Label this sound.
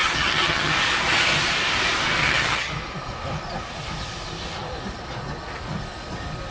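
steam locomotive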